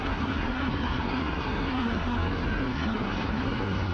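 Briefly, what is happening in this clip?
ATV engine running steadily while riding.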